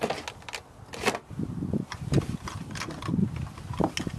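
Rustling and crinkling of a black nylon drawstring bag as it is pulled open and handled, with scattered light clicks and taps.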